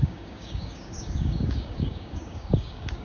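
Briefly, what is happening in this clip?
Birds calling, a few short high calls scattered through, over a low uneven rumble with a couple of sharp thumps.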